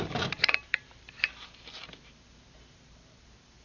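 Handling noise: a few light clicks and knocks in the first second and a half as a plastic action figure is moved about close to the microphone, then quiet room tone.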